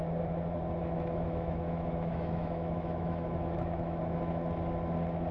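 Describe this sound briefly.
Benelli TRK 502's parallel-twin engine and exhaust under way, recorded from the bike.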